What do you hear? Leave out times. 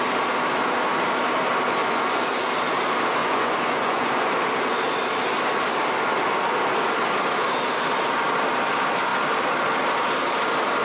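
Metal tube twisting machine running steadily, a continuous mechanical rumble and clatter as it turns a long metal tube into a spiral.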